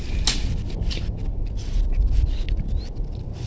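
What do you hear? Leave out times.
Dry leaves and maize stalks rustling and crackling as they are gathered by hand into a pile, with a few sharp snaps or knocks.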